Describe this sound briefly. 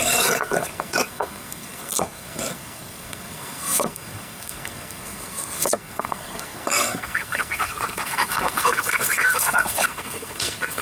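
A cleaver chopping a carrot on a wooden stump chopping block: single sharp knocks at irregular intervals.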